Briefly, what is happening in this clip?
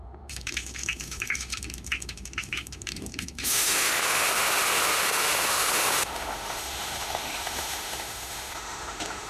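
Hot oil crackling and popping with sharp clicks.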